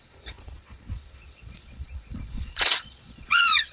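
Spotted hyena cub giving one short, high squeal near the end, its pitch arching downward. A brief hiss-like rush of noise comes just before it.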